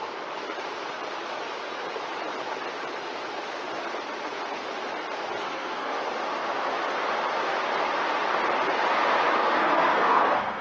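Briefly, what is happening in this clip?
Pontiac Firebird Trans Am V8 approaching.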